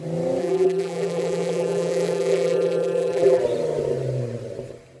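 An engine revved up quickly and held at high revs for about three seconds, then dropping back and fading out, used as a channel logo intro sound.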